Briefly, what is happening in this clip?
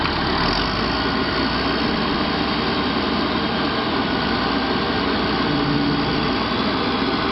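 Small tractor engine running steadily as a boat-type paddy tractor ploughs through a flooded rice field.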